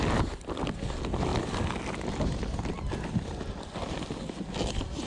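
Wind rumbling on the microphone, with scattered knocks and rustles of handling.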